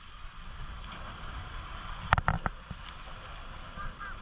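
Wind rumbling steadily on the microphone at the water's edge. A few sharp knocks come a little over two seconds in, and faint distant voices are heard near the end.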